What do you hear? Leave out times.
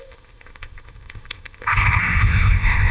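Honda VFR750 motorcycle's V4 engine running at speed.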